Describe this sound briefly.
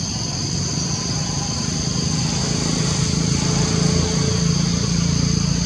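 Steady high-pitched drone of a forest insect chorus in two close pitches.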